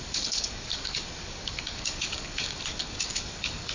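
Computer keyboard being typed on: irregular runs of quick key clicks, starting a moment in.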